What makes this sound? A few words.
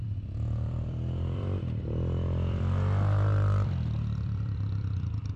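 ATV engine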